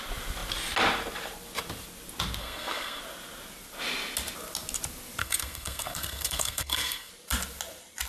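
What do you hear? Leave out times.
Typing on a laptop keyboard.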